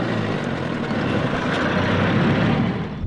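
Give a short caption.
Container truck driving by.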